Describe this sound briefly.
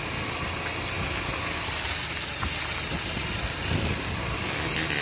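Motorcycle running as it is ridden along, its engine note steady under a constant rush of noise.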